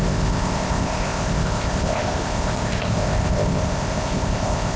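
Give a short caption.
Steady machine-like rumble and whir, even throughout, with a few faint clicks.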